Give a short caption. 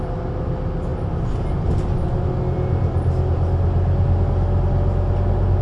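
Scania CK280UB city bus (Scania Citywide LE) with its 280 hp five-cylinder diesel running under way, with a whine that rises slowly in pitch as it gathers speed.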